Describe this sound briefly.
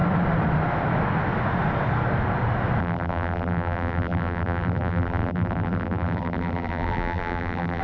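Tram running along its tracks, heard from inside the front of the car.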